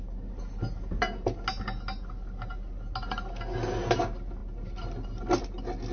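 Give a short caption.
Metal parts of a vintage Turner Plus 2 desk microphone being handled and fitted together.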